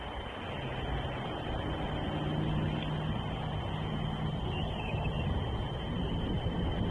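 Low, steady drone of a distant engine over constant background hiss and a faint steady high whine, growing a little louder near the end.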